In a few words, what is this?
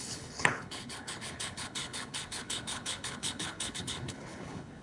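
marker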